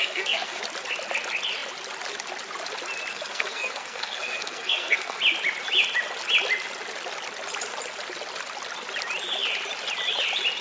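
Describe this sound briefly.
A young Russian tortoise biting and chewing leafy greens.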